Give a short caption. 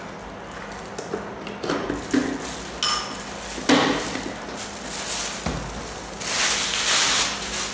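Spoon clinking and scraping against a ceramic plate and serving containers as fried shallots are spooned onto the sticky rice.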